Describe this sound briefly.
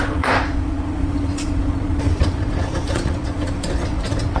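Tools and parts being handled on a workbench: a handful of sharp knocks and clicks.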